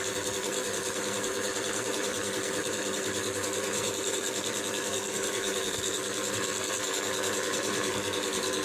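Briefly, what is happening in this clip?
A steady mechanical hum with several fixed tones, unchanging throughout.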